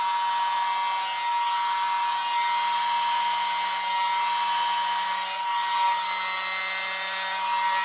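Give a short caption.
Tiny handheld electric air blower running steadily, its motor giving a high, even whine.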